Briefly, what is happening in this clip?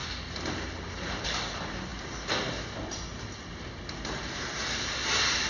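Papers and document folders being handled on a table: irregular rustling and shuffling of sheets with a few light knocks.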